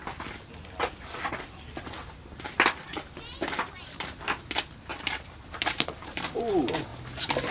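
Indistinct voices at a baseball field, a falling call or shout about six and a half seconds in, mixed with scattered short sharp knocks or claps, the loudest near three seconds in.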